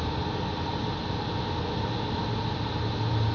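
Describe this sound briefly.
Steady machinery hum inside the cab of a VL80 electric locomotive.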